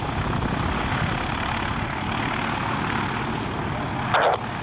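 Aircraft engine noise, a steady rush, with a brief louder burst about four and a half seconds in.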